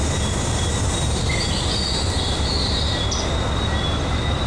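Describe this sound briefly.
Rainforest ambience: the steady rush of a waterfall under a continuous insect drone.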